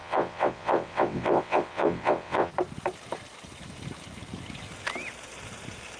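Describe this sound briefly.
Heavy cleaver mincing raw meat on a wooden log chopping block.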